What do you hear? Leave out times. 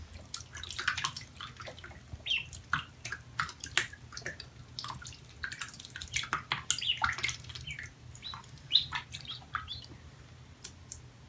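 Five-day-old domestic ducklings (Pekin, Khaki Campbell and Duclair) peeping on and off, mixed with small drips and splashes from their paddling on a wet towel in a bathtub.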